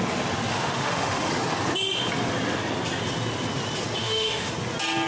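Steady street traffic noise with a sharp ringing clink about one and a half seconds in, and a vehicle horn that starts suddenly near the end and holds.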